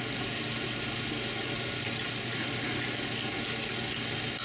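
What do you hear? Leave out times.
Red fox grooming its fur with its teeth: faint nibbling and licking ticks over a low hiss.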